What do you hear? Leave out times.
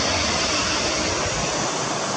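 Twin-turboprop ATR 72 airliner's engines and propellers running on the runway.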